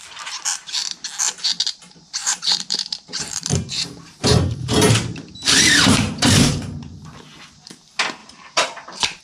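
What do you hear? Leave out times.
Irregular clicks, clacks and scrapes of hand-tool work on furnace parts: plastic and sheet-metal pieces being handled and trimmed with aviation tin snips.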